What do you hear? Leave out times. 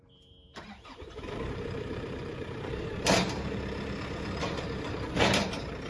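2017 JCB 3CX backhoe loader's diesel engine starting and settling into a steady run.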